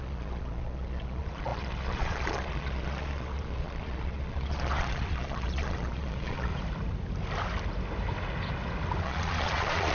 南寮港, Mituo Dist., Kaohsiung City - Small beach
Small beach beside the fishing port, Sound of the waves, Construction sound
Zoom H2n MS+XY